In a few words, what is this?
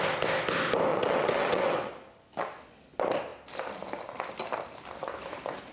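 hammer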